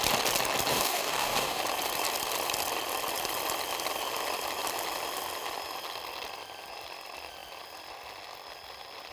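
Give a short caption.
Electric hand-blender chopper attachment running continuously, its motor whining over the clatter of ice cubes as it grinds lean veal into a smooth paste.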